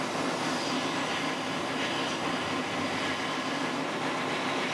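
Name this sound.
belt sander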